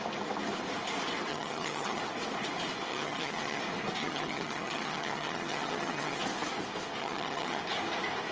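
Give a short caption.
Train passing through at speed.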